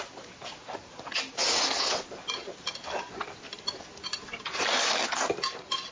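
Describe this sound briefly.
Loud, wet slurping of noodles and open-mouthed chewing and smacking, coming in irregular bursts, with faint clicks of chopsticks on a plate between them.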